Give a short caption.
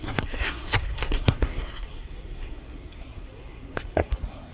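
Close knocks, clicks and rubbing of an action camera being handled and set in place, with a few brief voice sounds among them.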